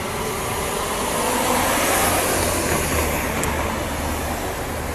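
A car passing on the street: its tyre and engine noise swells to a peak about two seconds in, then fades.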